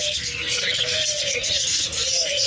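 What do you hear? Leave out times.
A flock of caged budgerigars chattering and chirping without a break.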